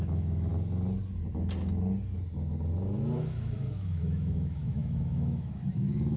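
Subaru Impreza WRX's turbocharged flat-four engine and exhaust, a loud low rumble as the car creeps past, the revs rising and falling a little around the middle.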